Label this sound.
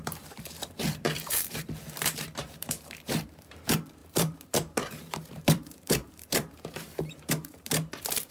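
slime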